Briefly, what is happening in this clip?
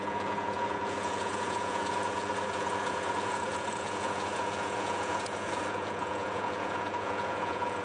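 Large drill press running, driving a Sieg X1 micro mill spindle through a flat belt and steel pulleys, with an empty fly cutter spinning: a steady machine hum with a steady whine.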